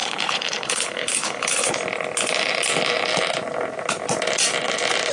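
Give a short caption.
Hard plastic toy parts rattling and clicking as they are handled and snapped together.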